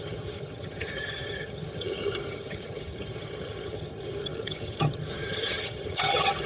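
Soft rubbing and handling noises of fly-tying thread and fingers working a hook in a vise, with two light clicks of tools being handled about four and a half and five and a half seconds in, over a faint steady hum.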